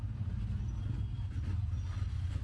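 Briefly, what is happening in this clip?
Steady low rumble of an auto rickshaw's engine and road noise during a ride through traffic, with a few short horn toots.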